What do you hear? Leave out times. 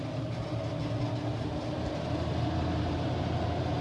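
A steady low mechanical hum, like a motor running.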